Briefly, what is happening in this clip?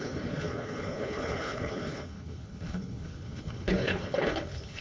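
Cookware being handled on a gas stove.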